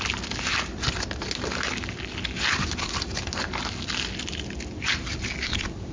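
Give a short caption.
Gummy, creamy slime with clay mixed in being squeezed and folded by hand.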